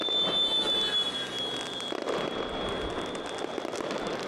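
Fireworks going off: a steady high whistle that sinks slightly in pitch over the first second or so, with sharp bangs and crackling pops that come in clusters about two seconds in and again near four seconds.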